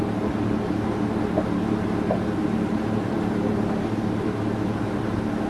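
Steady, unchanging low machine drone with a constant hum, like an engine or motor running.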